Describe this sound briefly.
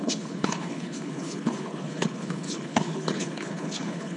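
Tennis balls being struck by racquets and bouncing on a hard court during a rally: a string of sharp pops, about nine in all.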